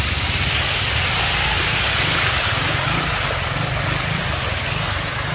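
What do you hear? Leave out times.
Motorbike and car engines passing along a flooded street, tyres swishing through the standing water over a steady wash of water noise.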